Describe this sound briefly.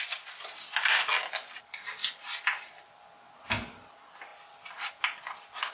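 Kitchen utensils and dishes being handled.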